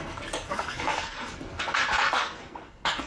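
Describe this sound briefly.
Footsteps crunching and scuffing on a debris-strewn floor: about seven irregular gritty crunches.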